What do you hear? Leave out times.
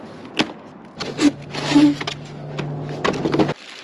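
A delivered cardboard shipping box being handled and opened: rustling with scattered clicks and knocks.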